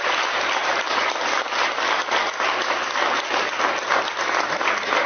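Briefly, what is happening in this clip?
Audience applauding after a jazz ensemble's piece ends.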